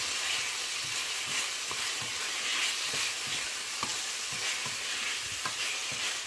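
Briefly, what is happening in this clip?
Pork belly cubes sizzling in hot oil with onion, garlic and ginger as they start to fry, stirred with a wooden spoon.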